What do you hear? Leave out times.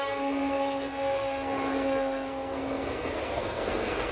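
Electric local train (EMU) sounding its horn in several long, steady blasts with short breaks.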